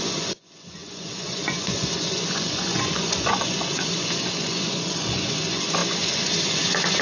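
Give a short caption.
Pumpkin, onion and green beans sizzling in a nonstick wok, stirred with a wooden spatula that scrapes and taps against the pan.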